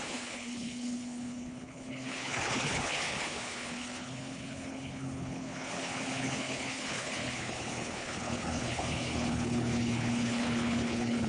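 Jet ski engine running at a steady drone while towing a banana boat, with rushing water spray and wind buffeting the microphone in repeated surges.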